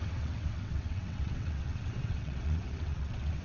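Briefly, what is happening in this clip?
A large pack of cruiser and touring motorcycles idling together, a steady low rumble of many engines.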